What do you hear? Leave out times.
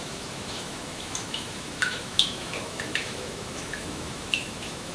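Water dripping into a ceramic shampoo basin.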